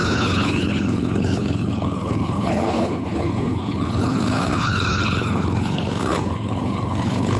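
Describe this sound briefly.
Motorcycle engines running at high revs during stunt riding, the pitch rising and falling again and again as the throttle is worked.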